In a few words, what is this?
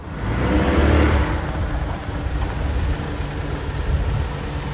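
car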